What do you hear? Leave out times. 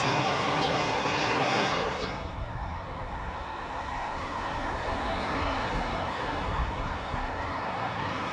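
Jet engines of an Airbus A320 running loud and steady as it rolls along the runway.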